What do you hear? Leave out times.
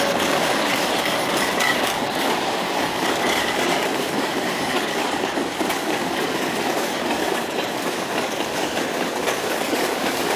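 Wine Train passenger cars rolling past close by: a steady rumble and clatter of steel wheels clicking over the rail joints.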